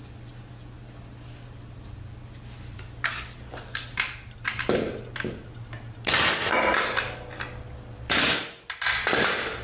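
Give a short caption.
Pneumatic framing nailer firing nails into a 2x4 wooden frame: three sharp bangs.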